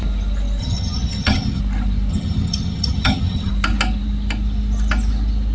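Irregular sharp clicks and taps, roughly one or two a second, over a steady low hum; a short high bird chirp near the end.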